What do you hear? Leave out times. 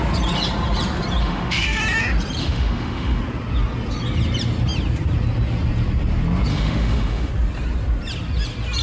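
Stray cats meowing a few times, drawn-out rising and falling calls, over a low background rumble.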